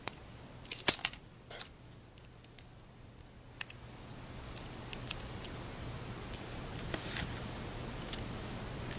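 Small plastic Lego pieces clicking and snapping as they are pulled apart and pressed back on, a piece being taken off and refitted. The loudest cluster of clicks comes about a second in, with lighter scattered clicks later.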